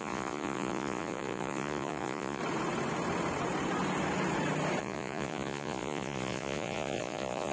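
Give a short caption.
Front-engined Mercedes-Benz coach's diesel engine idling steadily close by, an even hum.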